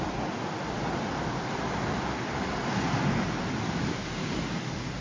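Steady rushing noise of ocean surf on a sandy beach, with wind buffeting the microphone in low, uneven rumbles.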